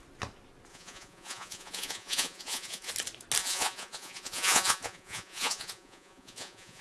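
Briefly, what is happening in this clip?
A sealed box of football trading cards being torn open and its foil card packs handled and ripped open, the wrappers crinkling and tearing in several irregular bursts with sharp clicks between.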